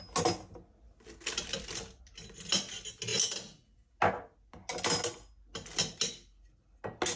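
Stainless steel cutlery clinking and rattling in a plastic drawer organizer, in a string of short bursts about a second apart.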